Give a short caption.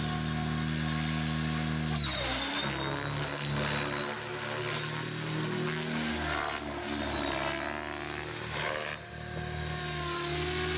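Mikado Logo 600 electric RC helicopter with a Scorpion brushless motor and Edge 623 mm rotor blades spooling up.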